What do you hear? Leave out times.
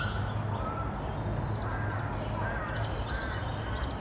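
Small songbirds singing and calling, many short chirps and trills scattered throughout, over a steady low hum.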